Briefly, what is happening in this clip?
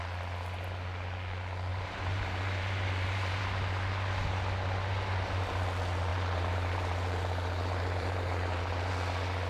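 Ford 7810 Gen III tractor's six-cylinder diesel engine running steadily under load as it pulls trailed offset discs through hard stubble, a deep even drone.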